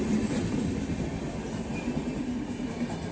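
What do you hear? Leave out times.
Passenger coaches of an express train rolling past close by: a continuous rumble and clatter of steel wheels on the rails that swells several times as the bogies go by, with faint, thin, high steady tones above it.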